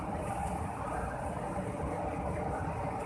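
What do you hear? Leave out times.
Four-car LRT-1 third-generation light rail train passing close by on the elevated track, with a steady rumble of wheels on rail and running gear.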